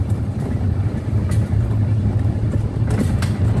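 Golf cart driving along a paved path: a steady low rumble from the moving cart and its tyres, with a few faint ticks.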